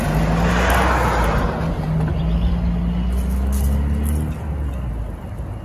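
A motor vehicle's engine running nearby as a steady low hum, edging slightly up in pitch, then fading away after about four and a half seconds.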